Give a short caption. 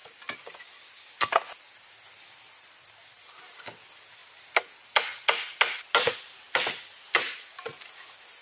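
A blade chopping into a green bamboo pole.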